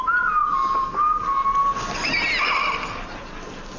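Whistling: one thin wavering tone of about two seconds, followed by a short higher warble.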